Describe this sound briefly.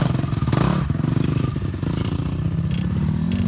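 Pit bike engine running close by.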